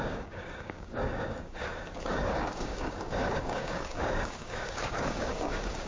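Footsteps crunching and scrambling down a steep slope of loose dirt and dry brush, with twigs and branches snapping and scraping, about one step every half second.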